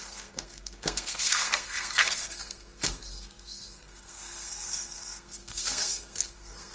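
Thin card being cut with a craft knife and handled on a cutting mat: faint scraping and paper rustling, with a couple of sharp clicks.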